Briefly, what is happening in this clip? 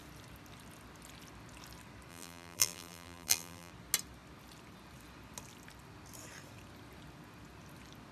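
A spoon stirring mayonnaise-dressed Olivier salad in a stainless steel bowl: soft wet squishing over a faint steady hum.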